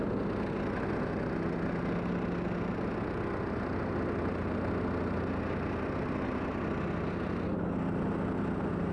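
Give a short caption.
Husqvarna LTH 174 lawn tractor's petrol engine running steadily at working speed while the rig mows grass, heard from the driver's seat, with small rises and dips in pitch.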